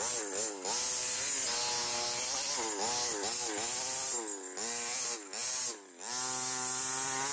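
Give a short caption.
Radio-controlled 4WD off-road buggy's motor revving hard, its high-pitched whine rising and falling in pitch over and over as the car is driven fast over dirt.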